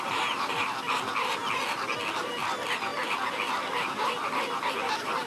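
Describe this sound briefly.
A flock of American flamingos calling over one another in a continuous honking chatter of short, overlapping calls as the birds squabble.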